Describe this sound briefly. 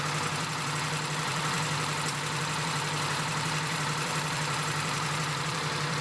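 Pneumatic-type napkin tissue paper folding machine running, giving a steady mechanical noise over a low hum.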